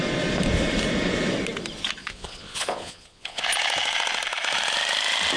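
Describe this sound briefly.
Bosch corded rotary hammer drill running off a battery power station.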